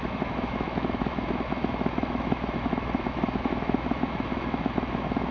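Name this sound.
air compressor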